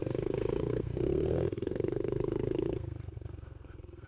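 Honda CRF70 pit bike's small four-stroke single-cylinder engine running hard under throttle, with a brief break about a second in. About three seconds in it eases off and drops to a quieter, lower run.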